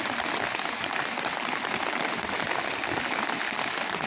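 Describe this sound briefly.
Steady rain falling, a dense patter of many sharp drop ticks over an even hiss.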